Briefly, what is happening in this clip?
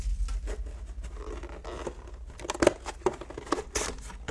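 Foil trading-card pack wrappers being torn open and crinkled by hand.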